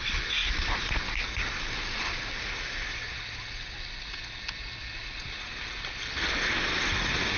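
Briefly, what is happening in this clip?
Small surf waves washing up on the sand.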